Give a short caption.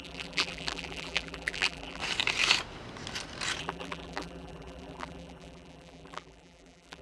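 Thin white card backing crinkling and tearing as a black Lego minifigure cape is peeled out of it.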